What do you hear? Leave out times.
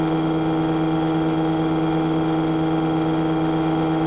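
Steady drone of a Cessna 152's engine and propeller in flight, coming through the cockpit intercom recording as an even hum of several steady tones.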